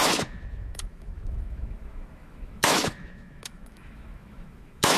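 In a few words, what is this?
rifle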